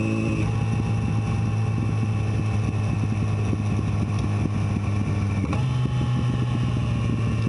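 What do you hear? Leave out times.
Motorcycle engine running at road speed, its note steady with rising and falling revs.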